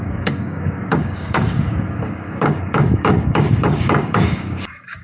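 A hammer tapping at a precast styro-core window-sill moulding, about ten sharp knocks: three spaced out at first, then a quicker run of about three a second.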